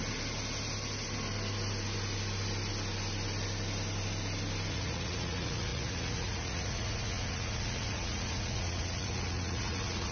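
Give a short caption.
A high-pressure water jet hissing as it sprays the tyre and wheel of a large mining dump truck, over the steady low hum of an engine running.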